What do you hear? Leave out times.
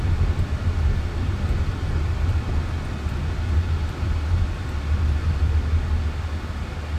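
Road and tyre noise inside the cabin of a Jaguar I-Pace electric car driving on a city road.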